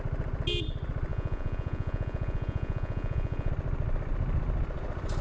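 Motorcycle engine idling at low revs, a steady fast low pulse, as the bike creeps up to a fuel pump. A brief sharp sound comes about half a second in.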